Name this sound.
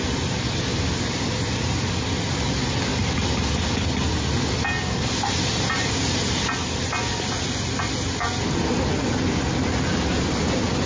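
griddle sizzling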